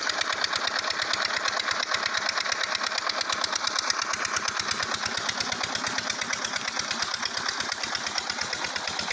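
Single-cylinder 'Peter' diesel engine running a tubewell pump, a steady, rapid, even thudding beat, with water gushing from the delivery pipe into a concrete tank.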